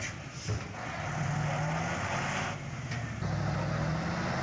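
Heavy dump truck's diesel engine running hard under load, with its rear drive wheels spinning as it struggles on a steep hairpin. A rough hiss sits over the steady low engine note and eases briefly twice, near the start and about three seconds in.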